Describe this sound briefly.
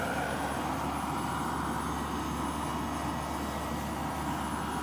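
Jakadofsky 5000 model turbine engine and the tandem rotors of a scale RC Chinook helicopter in low flight: a steady high-pitched turbine whistle over the rushing noise of the rotor blades, the rushing swelling and fading as the helicopter moves about.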